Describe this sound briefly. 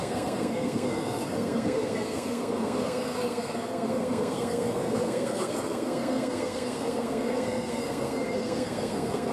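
Double-stack intermodal freight train passing close by at speed.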